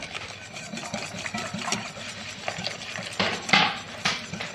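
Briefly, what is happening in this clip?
Wire whisk beating an egg mixture in a ceramic bowl, a steady rapid clatter of the wires against the bowl.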